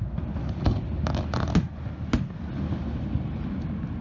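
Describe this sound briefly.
Fireworks display: aerial shells bursting one after another, many sharp bangs over a continuous low rumble.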